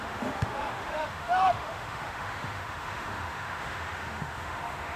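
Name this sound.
shouting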